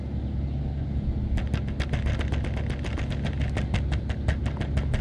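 Spinning reel being cranked to take up line, its handle turning with a quick even clicking of about six ticks a second that starts about one and a half seconds in. A low steady background rumble runs underneath.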